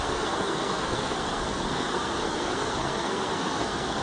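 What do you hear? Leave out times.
Steady rush of a rocky river's water tumbling over boulders and a dam spillway, an even, unbroken noise.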